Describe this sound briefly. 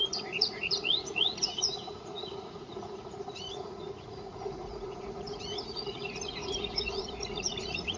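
Wild canary singing: bouts of quick twittering phrases and fast trills of rapidly repeated high notes, with short pauses between the bouts.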